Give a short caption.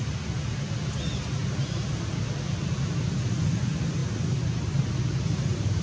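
Steady outdoor background noise: a low rumble with an even hiss over it, and no distinct events.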